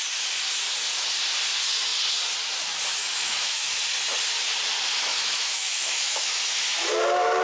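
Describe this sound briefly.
Steam locomotive blowing off steam in a loud, steady hiss, the jet escaping low from its cylinder drain cocks.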